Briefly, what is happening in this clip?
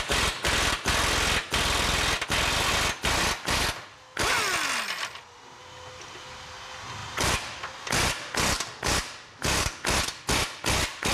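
Pneumatic impact wrench hammering in a series of short trigger bursts, breaking loose the 19 mm bolt that holds the lower control arm to the body.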